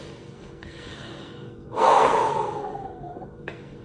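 A man breathing: a faint intake of breath, then a loud, forceful exhale about two seconds in that falls in pitch and trails off. A short click near the end.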